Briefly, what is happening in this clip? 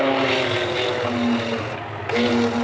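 Electric hand blender (stick blender) running in a basin of soap batter made from used frying oil.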